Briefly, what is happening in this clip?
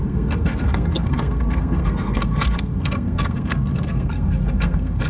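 Close-up mouth sounds of a person chewing food with the mouth closed.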